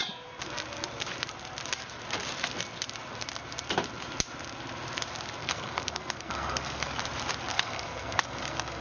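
Dense, irregular crackling and clicking from the cooking at a street-food stall, with a low rumble joining about two-thirds of the way through.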